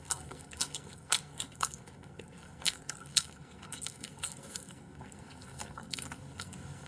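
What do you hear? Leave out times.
Chewing and biting into Kyochon Red boneless fried chicken: a run of irregular crunchy clicks and mouth sounds.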